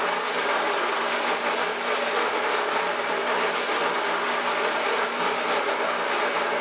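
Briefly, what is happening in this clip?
Loose 46-grit silicon carbide grinding between a rotating glass meniscus blank and a stationary metal ring trepanning tool, weighted from above: a steady gritty grinding that runs on without a break.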